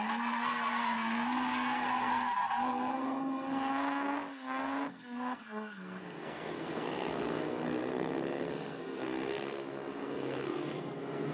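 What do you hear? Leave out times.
Car engines held at high revs while drifting, the engine note rising and falling, with tyres squealing and skidding on the tarmac.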